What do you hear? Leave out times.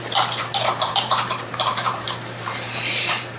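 Computer keyboard and mouse being worked in irregular clusters of light clicks and taps, over a steady low hum.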